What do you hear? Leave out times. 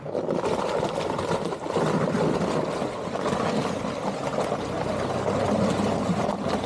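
A 3rd-gen Toyota 4Runner's engine running steadily.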